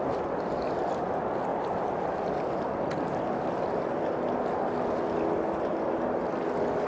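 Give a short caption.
Ambient soundscape.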